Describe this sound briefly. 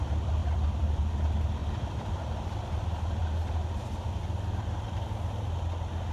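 A diesel freight locomotive running as it passes.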